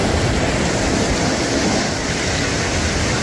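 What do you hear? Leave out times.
Shallow rocky river running over stones and small rapids: a steady rush of water, with a couple of brief knocks.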